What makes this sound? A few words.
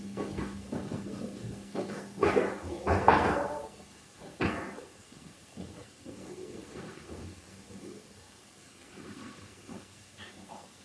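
door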